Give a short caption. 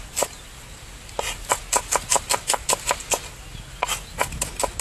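A cleaver chopping garlic cloves on a wooden chopping block.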